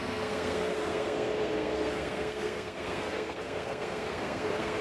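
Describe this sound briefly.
A heavy vehicle running close by with a steady hum, over a wash of street noise.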